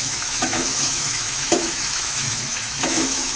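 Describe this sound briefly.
Pork pieces frying in an aluminium pan with a steady sizzle, while a metal spoon stirs and turns them, scraping and knocking against the pan at irregular intervals.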